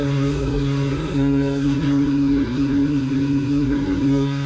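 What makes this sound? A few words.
CNC router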